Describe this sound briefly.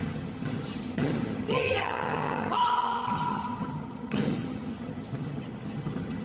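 Boots thudding on a hardwood gym floor as cadets execute drill facing movements.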